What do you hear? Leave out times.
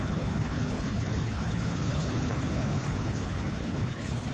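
Steady outdoor background rumble, strongest in the low end.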